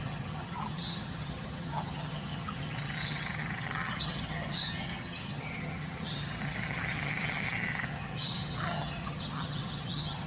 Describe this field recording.
pond, late afternoon, frogs and bumblebees